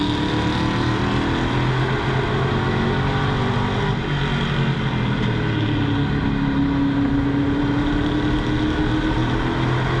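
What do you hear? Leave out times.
Race truck's engine heard from inside the cab at racing speed.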